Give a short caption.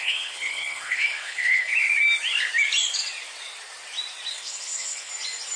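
A chorus of small birds chirping and trilling, many short calls overlapping, over a steady faint high hiss.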